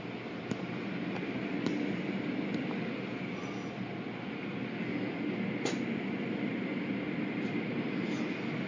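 Automatic car wash heard from inside the car: a steady rumble of the wash machinery, spinning brushes and water spray, with a few sharp knocks, at about a half, one and a half and five and a half seconds in.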